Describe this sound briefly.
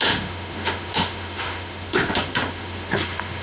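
Light plastic and metal clicks and knocks of a 1:20.3 scale model wheel and tie car being set onto model railway track and its wheels seated on the rails. The clicks are scattered and irregular.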